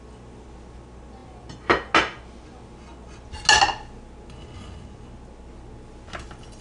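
Kitchen knife slicing chicken breast steaks on a plastic cutting board: two quick knocks about one and a half seconds in, then one loud ringing clink of metal a couple of seconds later, and a faint tap near the end.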